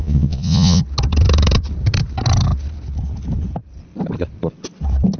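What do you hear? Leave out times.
Hand tools worked against the welds of a steel bracket.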